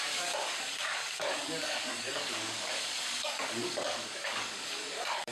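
Cubed meat and onions sizzling in a frying pan while a utensil stirs them, scraping and knocking against the pan again and again over a steady hiss of frying.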